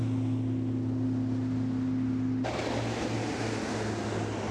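A RIB at speed on a Yamaha 350 hp V8 petrol outboard, a steady engine drone; about two and a half seconds in it cuts abruptly to a RIB on the COX 300 hp V8 diesel outboard running at speed, its engine heard under the hiss of its wake and spray.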